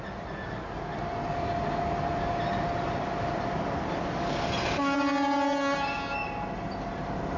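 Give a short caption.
Diesel locomotive horn sounding four blasts.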